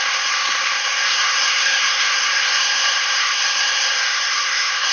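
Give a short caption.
Stick welding on the steel grapple ear: a steady arc hiss and crackle over the welding machine's steady hum with several fixed tones.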